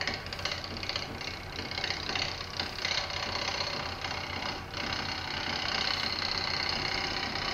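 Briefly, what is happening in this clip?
Bowl gouge making light cuts on a spinning natural-edge bowl blank on a wood lathe, with the lathe running underneath: a steady rapid ticking hiss as the tool clips the last uneven flat spot on the rim with each turn.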